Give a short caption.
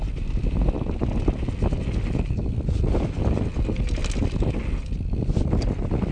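Downhill mountain bike descending a rough dirt and gravel singletrail: tyres crunching over stones, with the chain and suspension clattering in many short knocks over the bumps. Heavy wind buffeting on the microphone runs under it all.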